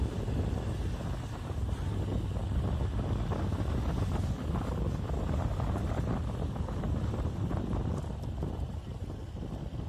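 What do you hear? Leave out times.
Outdoor street ambience dominated by wind rumbling on the microphone, with low vehicle engine rumble.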